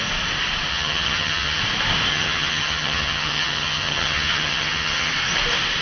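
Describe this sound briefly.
1/8-scale electric RC buggies racing on a dirt track: a steady high whine of motors and tyre noise in a reverberant hall.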